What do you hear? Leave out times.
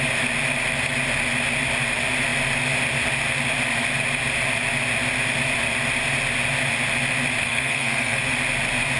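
Floatplane's piston engine and propeller droning steadily in cruise, with wind rushing past an outside-mounted microphone.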